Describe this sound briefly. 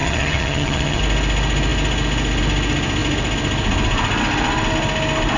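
Spinner TC77-SMCY CNC lathe running a machining cycle, with its spindle turning and coolant spraying.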